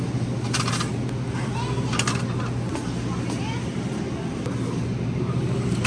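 Steady low hum of supermarket refrigerated display cases, with a couple of short sharp clicks and rattles as items go into a wire shopping basket.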